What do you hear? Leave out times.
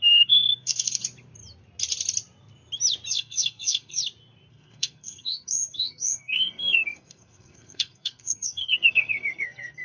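A caged male hill blue flycatcher (tledekan gunung) singing in full. Phrase follows phrase with only short gaps: clear high whistles that glide up and down, mixed with fast rolling trills and chatter.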